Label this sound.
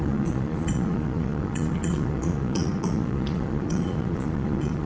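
fork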